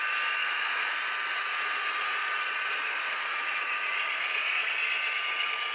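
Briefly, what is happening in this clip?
HO scale model trains running on the layout: a steady whirring of the locomotive motors and wheels rolling on the rails, with a thin high whine.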